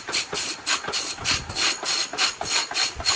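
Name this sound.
hand tool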